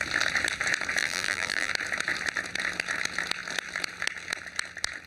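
A small crowd applauding, many quick hand claps that thin out near the end.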